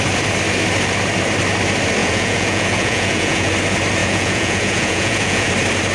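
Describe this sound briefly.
Steady engine drone of a passenger ferry under way: an unchanging low hum beneath an even rushing noise.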